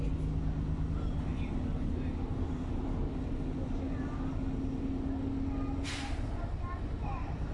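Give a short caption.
A bus's diesel engine and drivetrain, heard from inside the passenger saloon as the bus drives along, with a steady drone and a low rumble that swells and fades.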